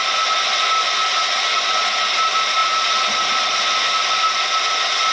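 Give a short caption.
A homemade 12 V to 220 V inverter running under load: a steady whir with a constant high whine that neither rises nor falls.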